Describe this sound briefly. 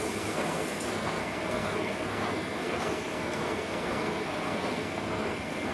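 Mobile gold and diamond washing plant running, its trommel screen and duplex jig machinery making a loud, steady mechanical rattle over a low motor hum.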